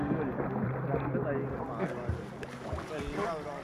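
Many voices of people in the water talking and calling over one another, with water sloshing around them.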